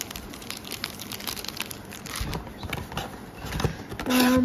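Foil trading-card packs and cardboard box flaps crinkling and rustling as they are handled, with small clicks throughout. A brief steady hum near the end.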